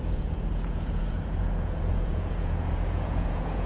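Diesel engine of a GWR Class 158 diesel multiple unit idling steadily at a station, a low even hum.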